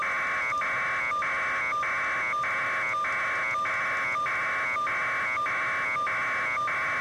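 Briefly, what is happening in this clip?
Helicopter cabin noise: a steady, evenly pulsing buzz with a constant whine underneath.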